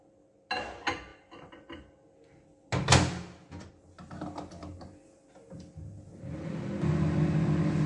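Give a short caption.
Rustling and handling noises with a few sharp knocks and bangs.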